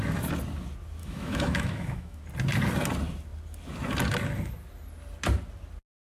El sonido de un cajón al abrir y/o cerrar.
desing, field-recording, sound